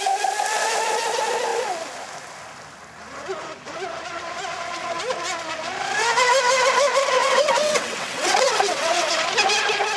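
Electric RC speed boat running flat out on a 6S LiPo setup: a high motor-and-propeller whine over the hiss of spray. The whine wavers in pitch, fades about two and a half seconds in as the boat moves off, and builds again loudly from about five and a half seconds in as it comes back past.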